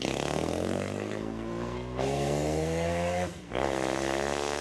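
Modified Honda Twister motorcycle engine, bored out with a BMW F800 piston, accelerating hard away from a standstill. Its revs climb and break at each upshift, about two and about three and a half seconds in.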